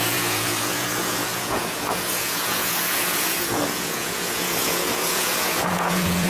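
Road traffic noise over a steady low hum, getting louder about five and a half seconds in.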